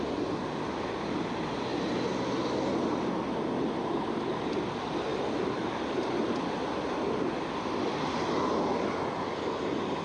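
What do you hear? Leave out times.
Road traffic passing close by, heard from a bicycle riding in the lane beside it: a steady rush of car and tyre noise.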